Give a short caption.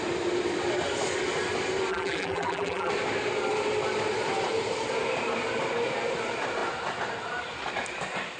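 Electric train running at a station: a whine rising slowly and steadily in pitch over rail rumble.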